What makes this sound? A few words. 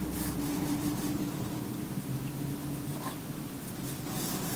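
ballpoint pen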